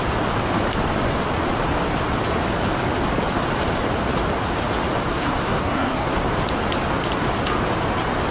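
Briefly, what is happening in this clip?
Steady rain falling, an even hiss with scattered drops ticking.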